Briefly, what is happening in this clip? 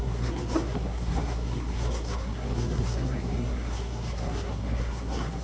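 Pencil writing on a stack of paper, a faint scratching in short irregular strokes as letters are written, over a steady low hum.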